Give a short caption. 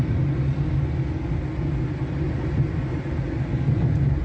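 Steady low rumble of a car's engine and tyres while driving, with no distinct events.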